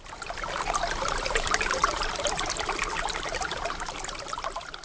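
Running water trickling and babbling, fading in over about the first second and dying away near the end.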